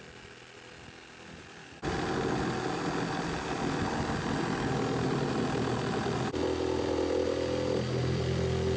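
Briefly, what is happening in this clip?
A corded reciprocating saw cutting through a plastic barrel wall.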